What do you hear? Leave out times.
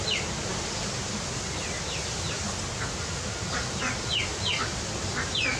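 Birds chirping.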